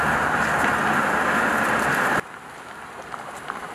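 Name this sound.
car engine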